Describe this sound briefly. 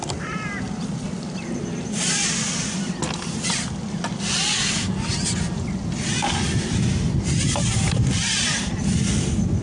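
A carbon fishing pole being pushed out hand over hand.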